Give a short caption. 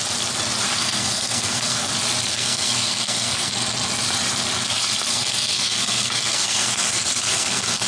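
Ribeye steak sizzling in hot butter in a cast-iron skillet while a spoon bastes it.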